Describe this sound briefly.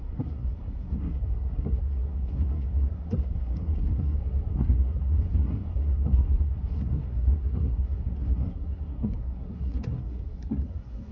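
A car driving on snowy streets: a steady low road rumble and tyre noise, with frequent small knocks and thumps throughout.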